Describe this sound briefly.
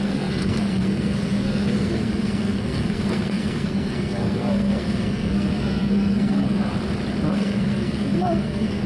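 Engines of several military patrol boats running with a steady drone as the boats get under way across the water, with faint voices in the background.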